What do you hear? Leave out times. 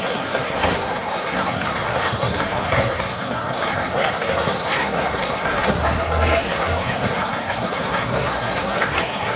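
Stew and greens simmering in pans on a gas stove: a faint, steady bubbling hiss.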